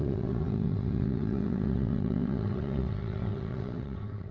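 Longtail boat engine running steadily under way at cruising speed, with a steady low drone; it fades near the end.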